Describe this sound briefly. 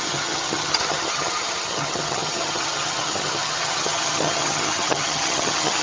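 Kawasaki W650's air-cooled parallel-twin engine running while riding in town traffic, under a steady rush of wind noise.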